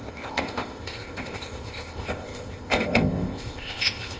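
Irregular clicks, knocks and scraping of a sawdust briquette stick being handled against the steel outlet guide of a briquette machine, the loudest knocks about three seconds in and a sharp click just after four seconds.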